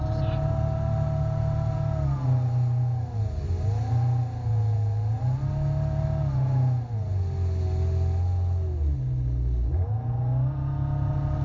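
Jet ski engine running underway, its pitch dropping and climbing again several times as the throttle is eased and reopened, over a deep rumble.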